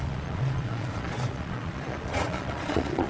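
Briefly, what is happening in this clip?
Wire being handled and twisted by hand around a sack: scattered faint clicks.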